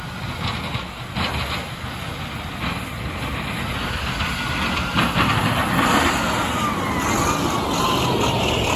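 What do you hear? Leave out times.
Snowplow dump truck approaching and passing with its plow blade down pushing snow.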